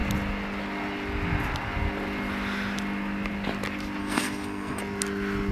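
Street background on the microphone: a steady low hum under an uneven low rumble, with a few faint taps and clicks, the sharpest about four seconds in.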